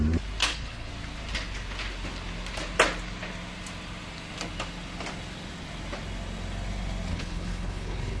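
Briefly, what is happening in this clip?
A Ferrari's engine running at a steady fast idle inside an enclosed trailer, revved in two short blips.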